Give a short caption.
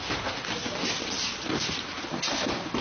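Jiu-jitsu grapplers rolling on mats: irregular slaps and thuds of hands and bodies, with scuffing, and voices faintly in the background.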